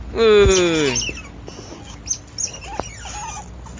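Young otter pup calling: one loud squeal that falls in pitch about half a second in, followed by a few faint high chirps.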